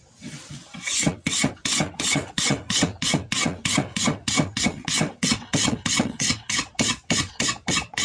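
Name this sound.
wood scraper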